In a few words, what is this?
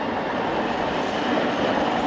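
freight train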